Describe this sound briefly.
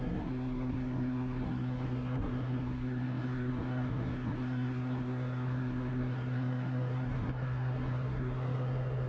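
Outboard jet boat engine running at a steady, unchanging speed, a constant hum with no revving.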